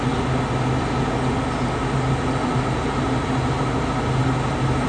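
Motorhome running steadily: a constant low engine hum under an even rushing noise, cutting off suddenly near the end.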